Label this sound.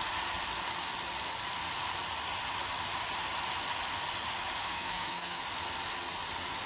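angle grinder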